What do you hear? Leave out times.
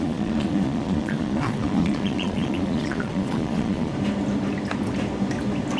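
White Indian Runner ducklings, two weeks old, peeping at intervals, short high peeps, some in quick runs of several, while they paddle and splash in shallow water. A steady low hum runs underneath.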